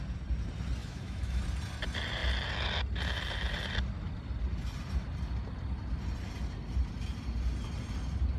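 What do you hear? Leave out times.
Freight train of boxcars and covered hoppers rolling past: a steady low rumble of the cars' wheels on the rails.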